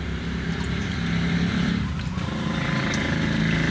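A motor vehicle's engine running, growing steadily louder.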